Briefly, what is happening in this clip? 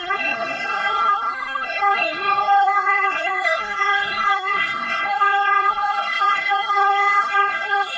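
Italian fire engine's two-tone siren sounding loudly and continuously.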